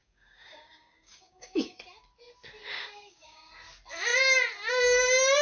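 Baby crying: after a few faint sounds, one long, loud, high-pitched wail begins about three and a half seconds in and lasts about two seconds.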